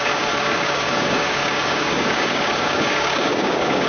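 An engine idling steadily, a little louder and rougher near the end.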